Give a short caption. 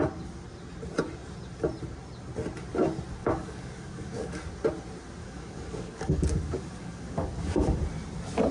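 Kitchen knife chopping eggplant on a wooden cutting board.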